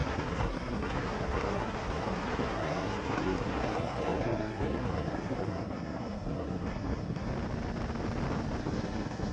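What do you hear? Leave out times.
BMW S1000RR inline-four sportbike engine at speed on track, mostly buried under heavy wind rush on the microphone.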